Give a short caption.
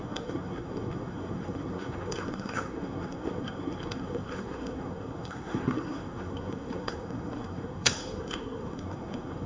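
Close-up eating sounds: chewing and biting of deep-fried, battered lobster tail, with faint scattered crunchy clicks from the crisp batter.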